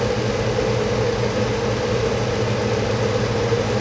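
Steady low mechanical hum with a faint even hiss, unchanging throughout: the room's background running noise, like a fan or air-conditioning unit.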